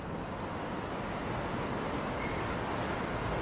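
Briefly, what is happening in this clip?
New York City Subway R179 train running on the elevated steel structure and coming into a station.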